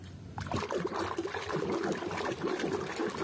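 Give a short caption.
A hand sloshing and splashing in a plastic tub of murky, muddy water, washing toys.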